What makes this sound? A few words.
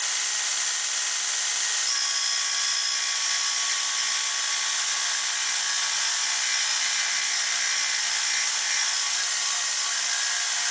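disc sander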